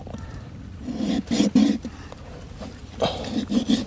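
A large knife cutting and scraping through the skin and joint of a plucked emu's small wing to sever it from the carcass, in two bursts of short strokes.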